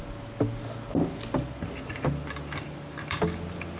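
A few light clicks and knocks, the loudest about a second in, as a rubber washer is fitted by hand inside a stainless steel mixer-grinder jar.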